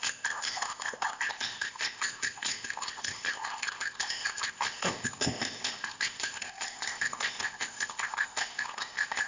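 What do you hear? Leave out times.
A fork beating raw eggs in a white bowl.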